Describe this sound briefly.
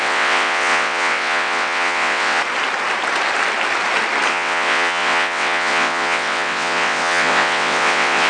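Audience applauding.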